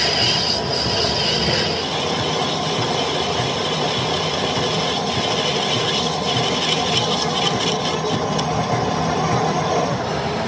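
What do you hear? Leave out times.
Metal lathe running as its cutting tool turns a metal gear blank, a steady machine sound with a high whine from the cut that shifts and breaks off as the tool feeds.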